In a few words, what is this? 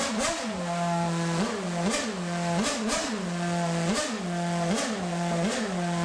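race car engine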